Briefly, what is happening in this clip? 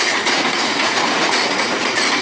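Freight wagons rolling past, their steel wheels clattering over the rail joints in a continuous loud rattle and rumble.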